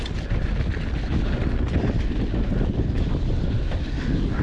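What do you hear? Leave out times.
Wind rushing over the microphone while a mountain bike rides down a dirt trail at speed, with the bike rattling and knocking over bumps.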